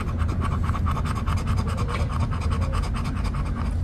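The coating being scraped off a scratch-off lottery ticket in quick, evenly repeated short strokes.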